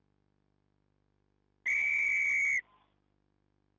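Rugby referee's whistle: one loud, steady blast of about a second, starting about two seconds in and stopping sharply.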